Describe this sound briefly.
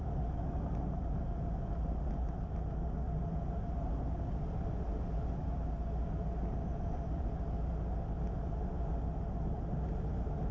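Steady wind rush and road noise on the microphone of a camera riding along a road.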